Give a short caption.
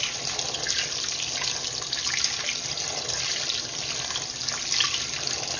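Fisher & Paykel WL8060P1 washing machine with water running steadily into the tub, a continuous rushing stream with a low hum underneath.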